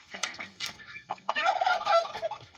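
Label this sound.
duck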